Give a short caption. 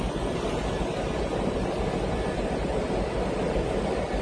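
Steady low rumble and rushing noise on board a moving boat: the boat's engine blended with wind on the microphone.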